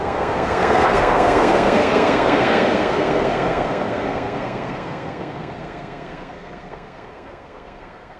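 BR Standard Class 4 2-6-0 steam locomotive 76084 and its coach passing close by, wheels running on the rails. The sound builds to its loudest about a second in, then fades steadily as the train draws away.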